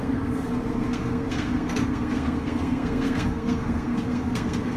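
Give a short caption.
Diesel railbus running along a branch line, heard from the driver's cab: a steady engine drone with the wheels clicking over the track.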